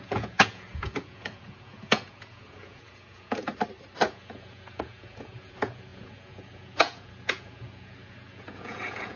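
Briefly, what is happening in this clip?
Plastic housing parts of an Electrolux JetMaxx canister vacuum cleaner click and knock as they are fitted together.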